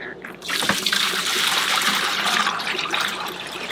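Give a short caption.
Water poured and splashing into a plastic bucket.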